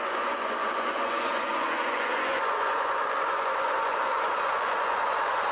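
Military trucks driving with their engines running: a loud, steady mix of engine and driving noise.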